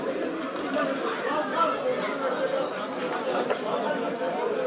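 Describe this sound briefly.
Many people talking over one another at once: a steady hubbub of chatter with no single voice standing out.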